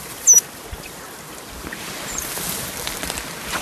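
A young Eurasian otter squeaking: one sharp, high-pitched squeak about half a second in, then a much fainter chirp a couple of seconds later, over a quiet background.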